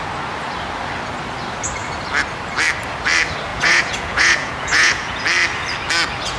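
A duck quacking in a run of about seven quacks, about two a second, starting about two and a half seconds in, over a steady background hiss.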